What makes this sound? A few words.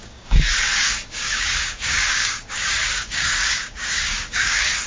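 trading cards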